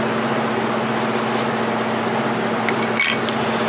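Steady low workshop hum with one sharp click about three seconds in.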